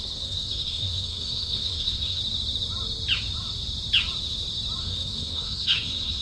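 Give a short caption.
Steady high insect buzz with birds calling over it.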